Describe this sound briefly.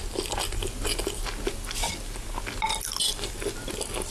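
Close-miked chewing of a mouthful of fried Maggi instant noodles and egg, with many wet clicks and smacks.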